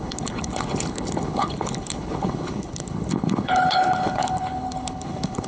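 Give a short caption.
A wooden spoon stirring beef stew in a cast iron cauldron, with scattered sharp clicks and pops from the wood fire burning under the pot.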